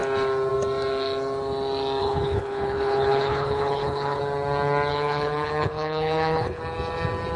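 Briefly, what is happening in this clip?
Radio-controlled model aeroplane flying overhead, its motor running with a steady buzzing note that slowly rises and falls in pitch as it manoeuvres and passes.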